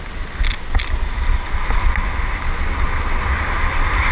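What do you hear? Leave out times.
Wind rushing over the microphone of a camera moving at speed.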